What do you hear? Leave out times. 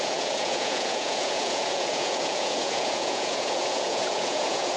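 Waterfall rushing in a steady, unbroken wash of falling water.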